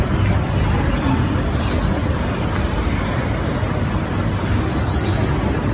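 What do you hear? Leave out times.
Outdoor ambience: a steady low rumble of distant road traffic.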